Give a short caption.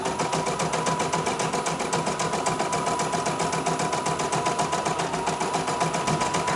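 CNY E900 portable embroidery machine stitching.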